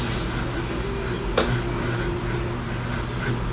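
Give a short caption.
Pencil scratching on paper in short strokes while sketching small round toe shapes.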